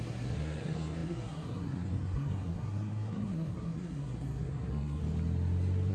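City street traffic: car engines running close by, a low steady rumble that grows louder near the end.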